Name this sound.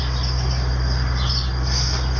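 cat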